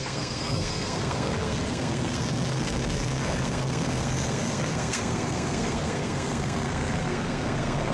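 Loud, steady jet engine roar with a high whine that climbs steadily in pitch, like a turbine spooling up.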